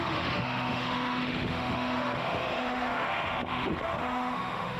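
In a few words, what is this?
propeller airplane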